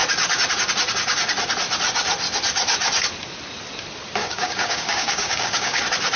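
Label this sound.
paintbrush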